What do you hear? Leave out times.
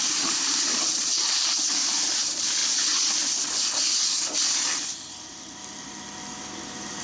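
Fire hose nozzle spraying water, a loud steady hiss.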